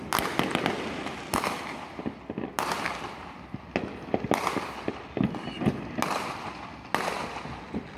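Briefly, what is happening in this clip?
Many aerial fireworks going off across the neighbourhood: a continuous run of overlapping bangs.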